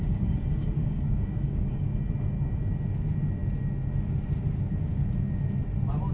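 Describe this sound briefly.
Steady low rumble of a Tohoku Shinkansen train running at high speed, heard inside the passenger cabin.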